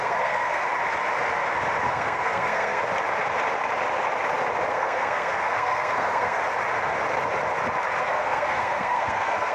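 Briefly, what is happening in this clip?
A Renfe class 253 (Bombardier Traxx) electric freight train passes close by at speed, its long rake of empty car-carrier wagons making a loud, steady rush of wheels on rail.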